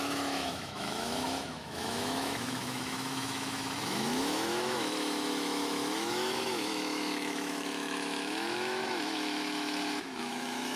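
Demolition-derby pickup truck engine revving hard in repeated surges and held at high revs in between, straining as the trucks push against each other.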